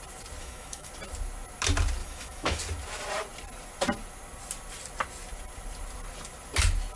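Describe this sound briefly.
Hands opening a trading card pack and handling the cards: a few sharp crinkles and knocks.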